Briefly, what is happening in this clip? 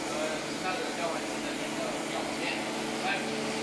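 Steady machinery hum with several held low tones, from equipment running in a factory test lab, with people's voices talking over it.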